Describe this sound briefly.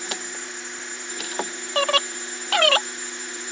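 Scattered sharp clicks and snaps of hand work on a circuit board: side cutters snipping off component leads and tools tapping the PCB. Under them runs a steady electrical hum.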